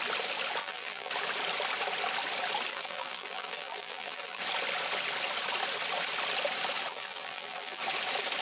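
Shallow rocky stream trickling and splashing over stones, a steady babble of running water.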